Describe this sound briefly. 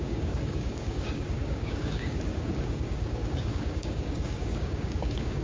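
Open wood-and-charcoal fire crackling, with scattered sharp pops.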